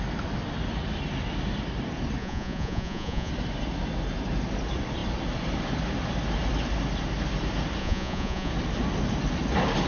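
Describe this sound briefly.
Loaded autorack freight train rolling past, a steady rumble of wheels on rail heard from inside a car.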